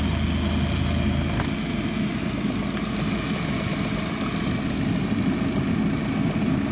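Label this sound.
car engine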